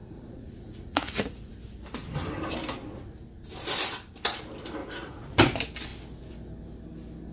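Kitchen clatter of dishes being handled: a few sharp knocks and rattles, with the loudest short burst about three and a half seconds in and a last knock near six seconds.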